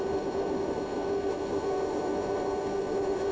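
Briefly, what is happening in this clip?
Three-car RBDe 4/4 electric multiple unit running along the line with a steady rumble and hum.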